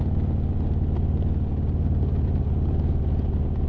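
Harley-Davidson Street Glide's V-twin engine running steadily while the motorcycle cruises along the road, a constant low drone.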